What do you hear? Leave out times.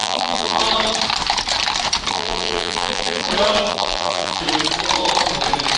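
Hooves of many horses clip-clopping at a walk on an asphalt road, a dense stream of overlapping clicks.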